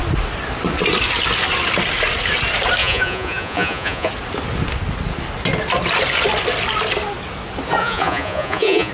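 Water scooped with a plastic dipper from a plastic bucket and poured into an aluminium cooking pot, splashing and trickling. A few sharp knocks of the dipper and pot come in between, the loudest near the end.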